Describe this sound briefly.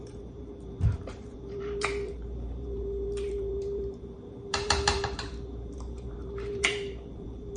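Close-up eating sounds of a seafood boil: wet chewing, squishing and smacking, with many sharp clicks and short crunching, crackling bursts as the food is bitten and pulled apart.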